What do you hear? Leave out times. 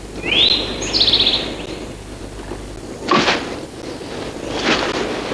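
A bird gives a short rising call broken into rapid notes.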